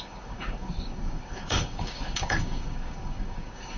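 A few sharp clicks of a computer mouse and keyboard: one louder click about one and a half seconds in, a quick pair about half a second later, and a faint click near the end.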